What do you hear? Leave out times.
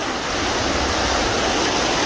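Ocean surf surging and breaking against rocky cliffs, a steady rushing wash of water, with wind rumbling on the microphone.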